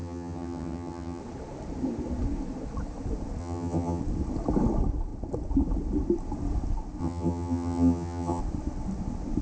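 Underwater noise picked up by a camera filming beneath the surface: a steady low rumble with irregular low gurgles.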